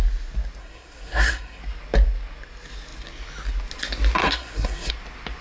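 A few scattered knocks and low thumps from handling a rock tumbler barrel while its inner lid is pushed in to seal it.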